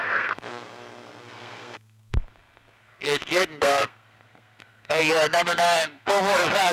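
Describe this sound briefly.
Voices of distant stations received over a CB radio, buried in static and a low hum.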